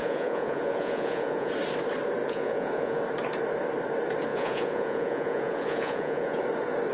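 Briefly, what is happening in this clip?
Air/propane torch burning steadily into a Kaowool-lined brick furnace, a constant rushing flame noise as it heats a crucible of scrap silver toward melting.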